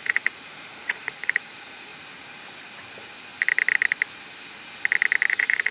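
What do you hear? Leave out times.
Gas hissing out of a gas water heater's pressure test port around a manometer tube pushed in without a cap, the leak that a sealed, drilled cap would stop.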